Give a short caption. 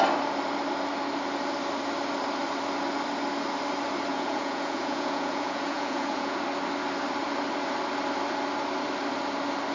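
Foundation drilling rig running steadily: a constant machine hum with several steady tones while its toothed drill head is lowered into a steel pile casing.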